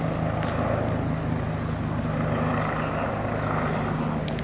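A steady low engine-like hum, with a rushing noise that swells and fades about halfway through.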